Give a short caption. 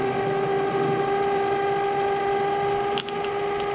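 Small metal lathe spinning up.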